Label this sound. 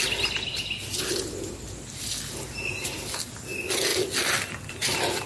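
footsteps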